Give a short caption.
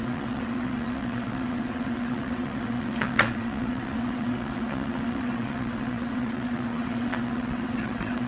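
Steady machinery hum with a constant low tone, broken by a few sharp clicks or knocks.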